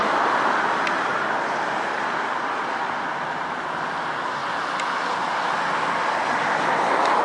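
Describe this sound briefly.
Road traffic going by outdoors.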